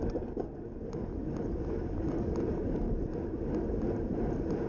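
Wind rushing over a racing bike's onboard camera microphone together with the road and tyre rumble of riding at speed, steady throughout, with scattered light clicks and ticks.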